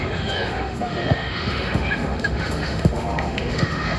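Outdoor park ambience: distant voices of people calling out over a steady low background rumble, with three sharp knocks, at about a second in, three seconds in and near the end.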